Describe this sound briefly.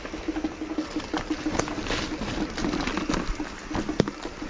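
Mountain bike rolling fast down a leaf-littered dirt trail: tyres crunching over leaves and dirt, with many irregular clicks and knocks as the bike rattles over bumps. A low buzz comes and goes underneath.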